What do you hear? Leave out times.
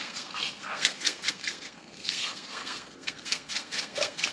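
Coarse Montreal steak seasoning being sprinkled and pressed into raw ribeye with a gloved hand.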